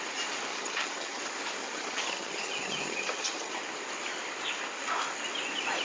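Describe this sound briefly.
Outdoor background ambience.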